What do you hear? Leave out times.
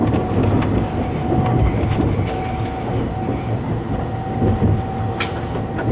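Sunrise Seto/Izumo 285-series sleeper train heard from on board as it pulls out of a station. Wheels clack over rail joints and points above a steady low hum.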